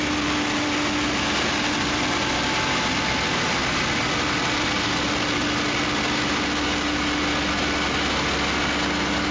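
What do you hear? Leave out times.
Diesel work locomotives and a track snow-thrower car running past at low speed, their engines giving a steady drone with a constant held tone, the thrower blasting snow off the rails.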